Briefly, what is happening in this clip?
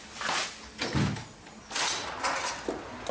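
A door shutting and other scattered door and household handling sounds: several light clicks and knocks.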